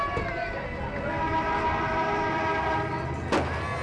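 Several horns held on together in a busy street, their steady tones overlapping, over a background of crowd voices. A single sharp crack sounds about three and a half seconds in.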